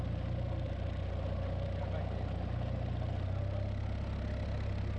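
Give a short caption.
Outboard motor running steadily as a small inflatable boat moves along, with a low rumble of wind and water against the hull.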